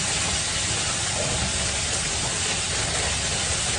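Chicken pieces frying in a non-stick pan, a steady sizzle, with a brief louder noise about three seconds in.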